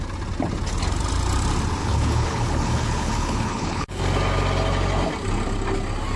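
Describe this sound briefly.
Diesel engines of a JCB backhoe loader and a Massey Ferguson tractor pulling a loaded soil trolley, running steadily.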